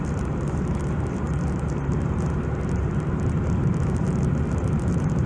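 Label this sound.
car interior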